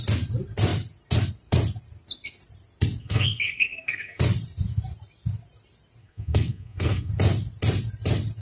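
Sharp taps of bricks being knocked down into place while setting a brick edging: a run of four about two a second, a few scattered taps, then a run of six more. A bird chirps once briefly in the middle.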